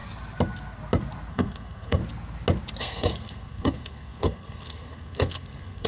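Wooden pole being struck: a regular series of sharp wooden knocks, about two a second, with one beat missing about four and a half seconds in.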